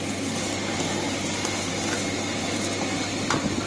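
A large pot of spiced water at a rolling boil as soaked rice is tipped into it, over a steady low hum. A single sharp clink about three and a half seconds in.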